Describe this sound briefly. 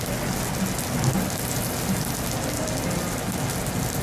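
Food sizzling on a teppanyaki griddle: a steady crackling hiss with many fine pops.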